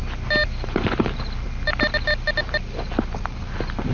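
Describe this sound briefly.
Metal detector beeping.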